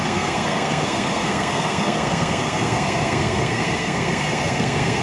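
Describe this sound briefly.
Freight train hauled by a Siemens Vectron electric locomotive passing through a station.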